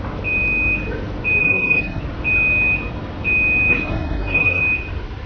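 Sharp ES-W80EW-H top-load washing machine beeping its end-of-cycle signal, the wash having finished. A steady high beep sounds about once a second, six times, then stops about four and a half seconds in.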